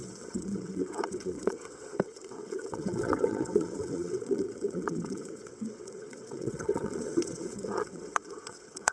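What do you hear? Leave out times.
Underwater, a scuba regulator's exhalations.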